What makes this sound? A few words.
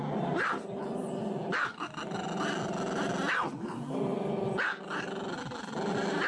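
dog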